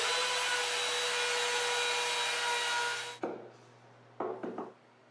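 Compact trim router spinning up with a rising whine and running steadily at speed while trimming the wood edge of a cabinet, cutting off abruptly about three seconds in. About a second later come a few short scraping strokes of a chisel paring wood.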